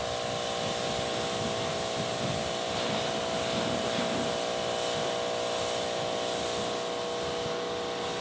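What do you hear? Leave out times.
Pressure washer running with a steady motor hum while its jet of water hisses against a car's paintwork and wheel.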